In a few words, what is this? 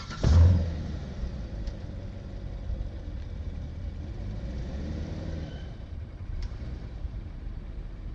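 car engine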